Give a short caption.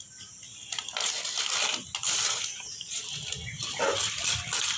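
Small handling noises of wiring a plastic switch board: scattered sharp clicks and rustling as a short insulated wire is fitted to a switch terminal and a screwdriver works the terminal screws.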